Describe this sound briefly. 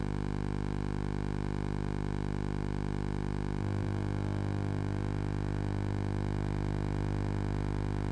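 Steady electrical hum with a stack of overtones over hiss, with no sound from the action.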